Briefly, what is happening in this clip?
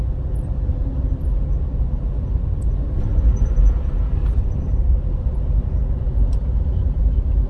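Steady low rumble of a vehicle on the move, heard from inside its cab, with a constant droning hum over it.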